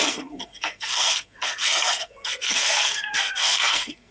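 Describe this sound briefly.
Plastic rubbing and scraping as an LED batten light's circuit strip is worked back into its plastic end cap: a faint run of short scratchy strokes with brief pauses between them.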